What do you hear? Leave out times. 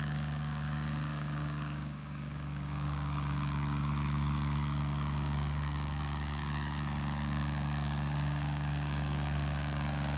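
Farmtrac tractor's diesel engine running steadily while hauling a heavily loaded sugarcane trolley, its low engine note holding even throughout.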